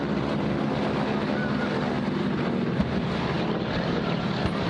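An aircraft engine's drone fades away as the plane passes, with steady wind on the microphone. About three seconds in comes a sharp bang from an air-show pyrotechnic blast, and a smaller one follows near the end.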